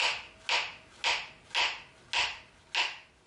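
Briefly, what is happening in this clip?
A knife chopping a peeled banana on a plastic cutting board.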